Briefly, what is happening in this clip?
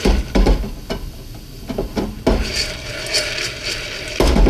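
Metal pot of popcorn kernels shaken and slid about on an electric coil burner: the kernels rattle and the pot knocks and scrapes against the coil in a dozen or so irregular strikes.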